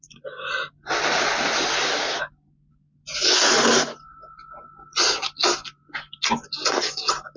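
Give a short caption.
Close-up eating sounds of spicy Korean noodles: wet chewing and lip smacks throughout.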